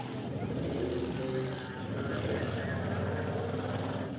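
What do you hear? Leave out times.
Engines of full-size demolition derby cars running loud throughout, their pitch rising and falling as the drivers rev and back off.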